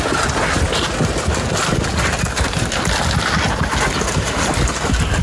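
Zwartbles sheep feeding at a trough: many quick, irregular crunching and chewing clicks, with heavier low thumps near the end.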